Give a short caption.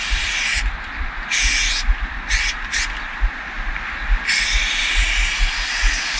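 Aerosol spray paint can spraying in bursts of hiss against a brick wall.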